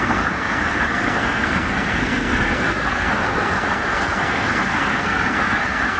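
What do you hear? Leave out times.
A train approaching.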